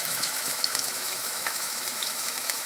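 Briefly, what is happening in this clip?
Potato and spinach pakora batter sizzling and crackling as it deep-fries in hot oil.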